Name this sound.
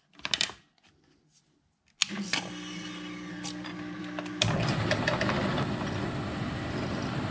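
drill press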